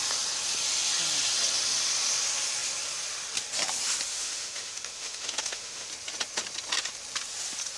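A steady hiss for the first few seconds, then a scatter of small clicks and knocks as things are handled inside a vehicle's cab.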